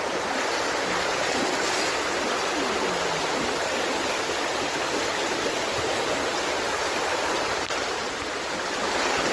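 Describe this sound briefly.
Shallow creek flowing over a gravel bed: a steady rush of running water, with a few sharp clicks.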